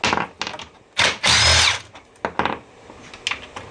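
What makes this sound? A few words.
drill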